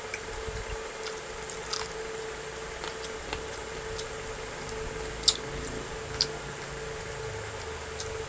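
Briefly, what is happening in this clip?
Close-up eating sounds of chicken wings being eaten by hand: wet chewing, lip-smacking and sucking meat off the bones, with a few sharp clicks. A steady faint hum runs underneath.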